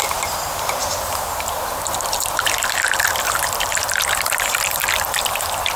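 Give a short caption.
Two light clicks from the lid of a metal camp pot.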